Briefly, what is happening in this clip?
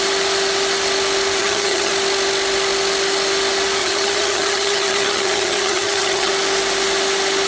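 A power tool's electric motor running steadily at constant speed: a steady hum under a strong, even hiss.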